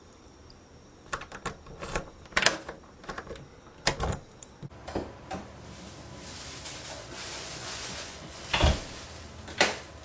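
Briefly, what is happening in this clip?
Sharp clicks and knocks of a door lock and lever handle as a door is unlocked and opened.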